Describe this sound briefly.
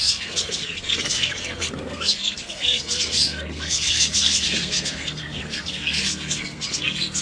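A flock of budgerigars chattering: a dense, continuous high twittering and chirping with a few brief lulls.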